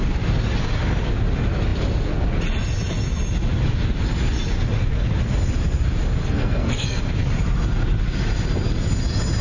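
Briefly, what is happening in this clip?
Double-stack container train's well cars rolling past: a steady low rumble of steel wheels on rail, with high-pitched wheel squeal coming and going as the cars take the curve.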